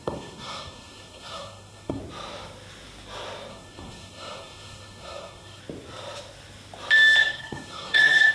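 Heavy, quick breathing of a man doing starfish crunches on an exercise mat, with a couple of dull thumps of his body on the mat. Near the end an interval timer beeps twice, about a second apart, counting down the end of the work period.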